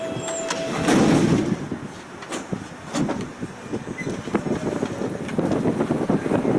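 A tram's door warning tone sounds and stops about half a second in. The doors shut with a loud thud just after it, and the tram pulls away, its running noise building over the last few seconds.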